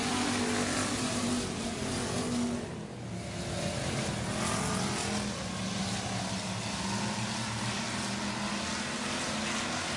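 A pack of factory stock race cars running under throttle on a dirt oval, many engines sounding at once, with a short dip in loudness about two and a half seconds in.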